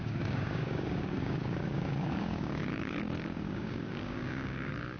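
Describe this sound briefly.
Motocross bikes revving hard as they accelerate past on a dirt track, with the engine pitch rising and falling.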